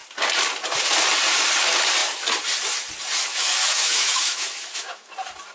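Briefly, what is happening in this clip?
Wrapping being rustled and pulled away from a rusty pressed-metal toy trailer, with many light clinks and clicks as its metal parts are handled.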